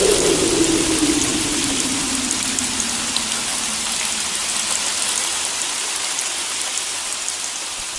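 Rain falling as an even hiss with scattered drop ticks, slowly fading out. A tone glides downward under it in the first two seconds.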